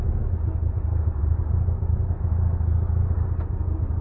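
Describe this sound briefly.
Custom 1960 Volkswagen Beetle with a high-performance engine and exhaust, driving, heard from inside the cabin: a steady low engine drone with road noise.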